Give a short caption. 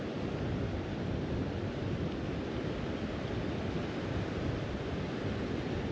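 Rough surf breaking and washing up the beach, a steady rushing noise, with wind rumbling on the microphone.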